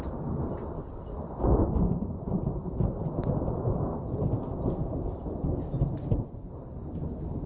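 Thunder: a loud sudden clap just under one and a half seconds in, followed by deep rolling rumble that surges a few times and eases off.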